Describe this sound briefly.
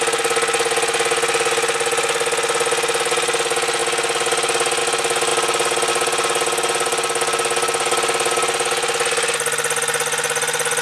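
1928 AJS K7 349cc single-cylinder overhead-cam racing motorcycle engine running steadily while the bike sits on its stand.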